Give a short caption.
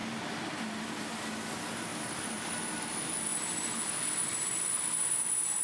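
A passenger train hauled by an electric locomotive rumbles in along the platform.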